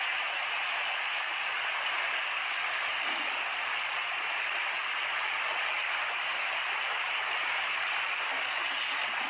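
A dense mass of fish churning and splashing at the surface of a pond, a steady, even rush of splashing water.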